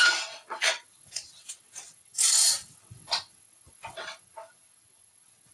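Metal clanks and clinks as a lathe tool rest is set in place, with the lathe switched off: a ringing clank at the start, a click about half a second in, another ringing clank about two seconds in, then a few light taps.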